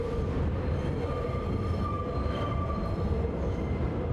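Subway train running, a steady loud rumble with the wheels squealing in held high tones.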